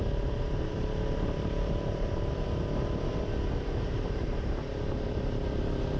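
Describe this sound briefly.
Kawasaki Ninja 250 parallel-twin exhaust note through a BEET NASSERT Evolution Type II titanium slip-on muffler, running steadily on the move.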